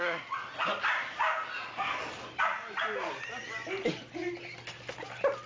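Two puppies vocalising as they play-fight, with a string of short barks and squeals throughout.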